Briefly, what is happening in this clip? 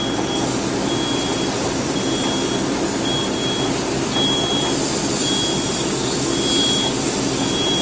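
Sung Han SH-100MD tracked mini drilling rig running steadily.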